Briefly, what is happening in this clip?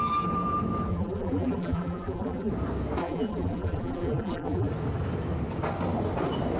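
Narrow-gauge train hauled by a Hunslet locomotive running along the line, heard from a wagon.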